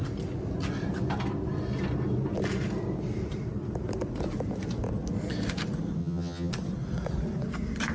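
Steady low rumble of wind on the microphone, with scattered faint clicks and footsteps.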